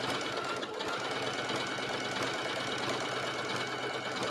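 Electric sewing machine running steadily at speed, stitching through overlapped pieces of leather.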